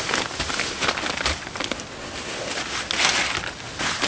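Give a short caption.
Irregular rustling and crinkling of a groundsheet and gear as someone shifts and steps about on it, in short bursts with quiet gaps between.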